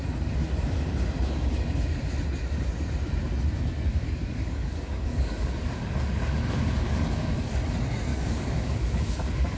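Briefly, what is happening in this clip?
A train's cars rolling past with a steady, heavy low rumble, broken by occasional sharp clicks from the wheels on the rails.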